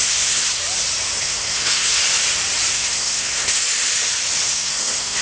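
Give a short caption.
WP-class Pacific steam locomotive starting away with its train, cylinder drain cocks open.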